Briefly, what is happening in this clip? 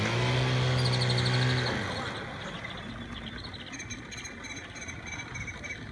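Small boat's outboard motor running steadily, its pitch dipping and rising a few times.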